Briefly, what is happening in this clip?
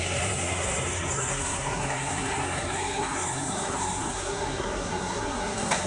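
Truck-mounted crane's engine running steadily, powering the crane that holds the steel pole.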